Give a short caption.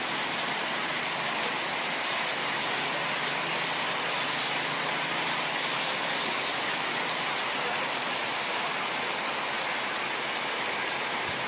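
Heavy rain falling steadily: an even, unbroken hiss of downpour.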